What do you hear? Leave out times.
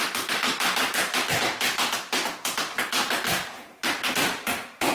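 A child's tap shoes clicking on a hardwood floor in a tap dance.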